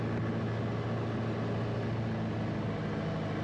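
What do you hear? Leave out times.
A Piper PA-28's single piston engine and propeller, heard from inside the cockpit, run with a steady low drone on the landing approach.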